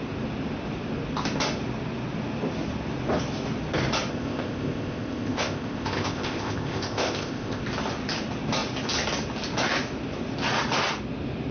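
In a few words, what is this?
clicks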